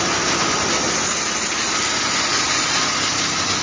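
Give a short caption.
Fiberglass mesh warp knitting machine running at speed: loud, steady mechanical noise with a constant high whine through it.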